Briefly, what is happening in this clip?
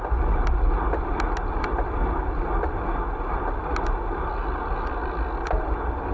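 Wind rumbling on the microphone of a camera riding along an asphalt road, over steady tyre and road noise, with frequent small ticks and rattles scattered throughout.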